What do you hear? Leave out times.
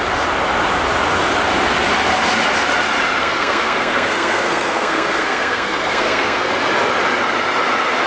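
A long freight train of tank-container wagons, hauled by a DB class 185 electric locomotive, rolls past with steady wheel and rail noise and a clickety-clack over the rail joints. Brief high-pitched wheel squeals come a few times as the wagons take the curve.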